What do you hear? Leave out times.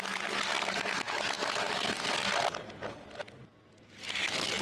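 Hard plastic toys cracking and crunching under a slowly rolling car tyre, in three separate bursts.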